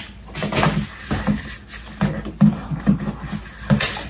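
Floetrol pouring from its plastic jug into a plastic measuring cup, glugging in an irregular run of short low pulses as air gets back into the jug, with a couple of sharper clicks.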